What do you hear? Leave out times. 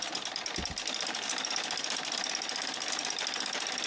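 Sailboat winch ratcheting in a steady, rapid rattle as it winds in the halyard hoisting a person up the mast.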